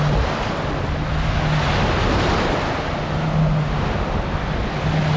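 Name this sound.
ocean waves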